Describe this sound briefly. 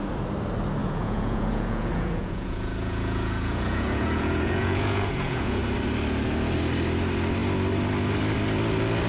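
Honda Super Cub C125's 125 cc single-cylinder engine and exhaust while riding.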